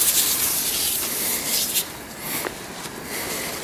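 Close rubbing and rustling of hands handling rope and the camera, loudest in the first two seconds, then quieter with a few faint clicks.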